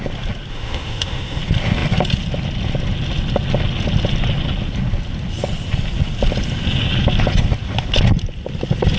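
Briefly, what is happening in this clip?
Mountain bike riding down a dirt flow trail: a steady rumble of wind and tyre noise, broken by frequent clicks and rattles of the bike over bumps.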